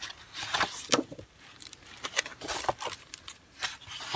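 Sheets of scrapbook paper rustling and a clear plastic sleeve crinkling as they are handled and turned over, in a series of short, irregular rustles.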